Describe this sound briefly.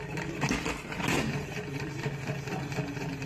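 OXO pump-action salad spinner with an empty plastic basket, pushed down by its pump knob and spinning with a steady whirring hum; a few clicks from the pump.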